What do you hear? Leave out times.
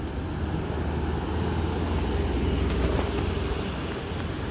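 Mercedes-Benz S-Class convertible driving past slowly.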